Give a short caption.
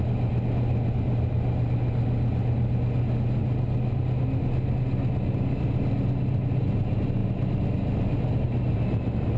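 Class 14 diesel-hydraulic locomotive's Paxman Ventura six-cylinder diesel engine running under power, heard from inside the cab as a loud, steady low drone.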